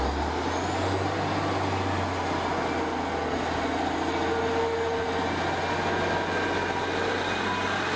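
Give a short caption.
Class 150 Sprinter diesel multiple unit pulling away from the platform.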